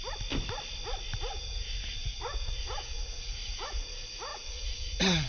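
A dog barking repeatedly, about two to three short barks a second with a brief pause partway through, over a steady chorus of crickets.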